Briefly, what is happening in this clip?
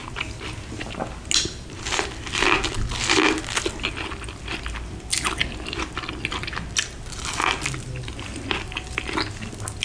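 Someone bites into corn on the cob and chews, the kernels crunching off the cob in short, irregular snaps.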